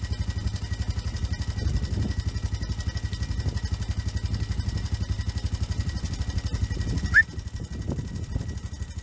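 A quad bike's engine running with a fast, even low beat, easing back about seven and a half seconds in. Just before it eases, there is one short, sharp rising whistle.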